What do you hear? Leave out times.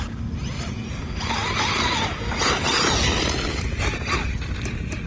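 Electric motor and gear drive of a 1/4-scale Losi Promoto-MX RC dirt bike whining, its pitch rising and falling with the throttle.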